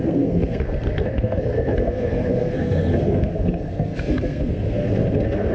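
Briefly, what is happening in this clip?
Steady, muffled underwater rush and gurgling as picked up by a GoPro in its waterproof housing, with the bubbling of scuba divers' exhaled breath.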